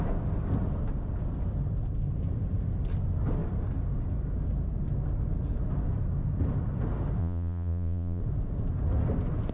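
Steady low rumble of a ship's engines and hull heard from inside the passenger cabin, with a few faint knocks.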